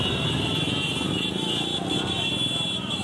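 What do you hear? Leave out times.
Many motorcycles riding past in a procession: engines running, horns sounding almost without a break, and a crowd of people shouting.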